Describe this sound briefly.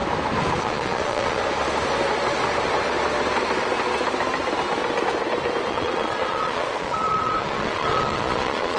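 Shantui DH17 crawler bulldozer running under load as it pushes soil with its blade.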